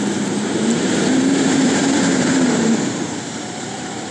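A heavy truck's engine runs with a low drone that grows louder about one and a half seconds in, then fades away.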